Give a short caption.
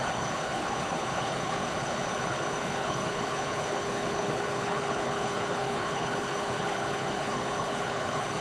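SMTW H163 plain cylindrical grinder running: its 15 hp grinding wheel motor, wheel spindle and hydraulic table feed make a steady hum with a faint high whine.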